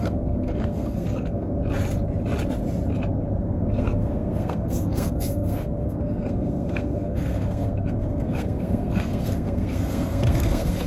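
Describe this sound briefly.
Close-up chewing of fried chicken gizzards and livers, with small crunches and mouth clicks, over a steady low hum in the car cabin.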